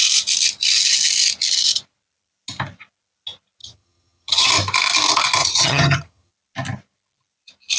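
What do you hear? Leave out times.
Plastic toy vegetables being cut apart with a plastic toy knife on a wooden cutting board.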